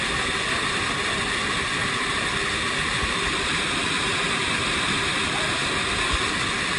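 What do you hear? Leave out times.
Waterfall running in a steady rush of falling water.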